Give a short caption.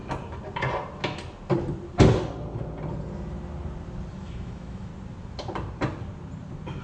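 Hand tools clanking and knocking on the steel mount of an ATV snow plow while working a pin that was frozen solid. The hits are irregular.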